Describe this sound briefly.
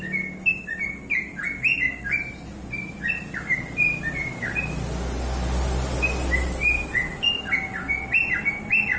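Caged cockatiel singing.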